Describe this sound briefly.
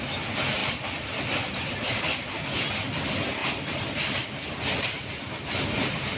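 Train carriage running across a steel truss railway bridge, heard from inside at the window: a loud, steady rumble with the clatter of wheels on the rails.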